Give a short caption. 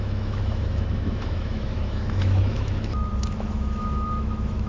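A heavy vehicle's engine running steadily.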